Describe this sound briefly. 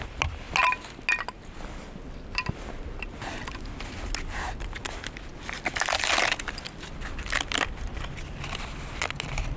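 Dry kindling sticks knocking and clacking as they are stacked into a crisscross fire lay.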